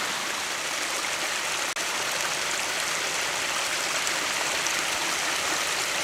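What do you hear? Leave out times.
Small spring-fed brook trickling and splashing over stones, a steady rush of running water.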